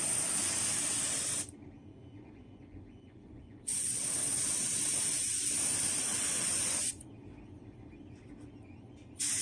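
Paint being sprayed onto a 3D-printed prop part: three hissing bursts of spray, each two to three seconds long, with short pauses between them.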